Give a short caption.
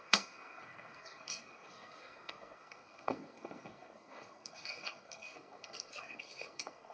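Coconut-milk curry simmering in an aluminium pot, with a steady bubbling crackle. A few sharp clicks cut through it.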